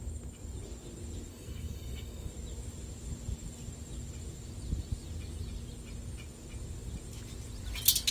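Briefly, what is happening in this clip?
Umbrella cockatoo rousing, shaking out its raised feathers.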